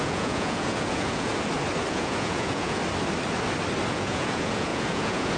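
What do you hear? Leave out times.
Whitewater rapids rushing, a loud, steady, unbroken noise of churning river water.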